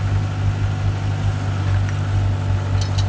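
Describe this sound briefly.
Skid-steer loader engine running steadily.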